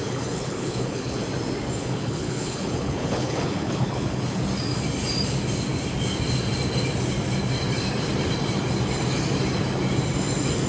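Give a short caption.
New York City subway train of R142A cars running along a sharply curved station track with a steady rumble.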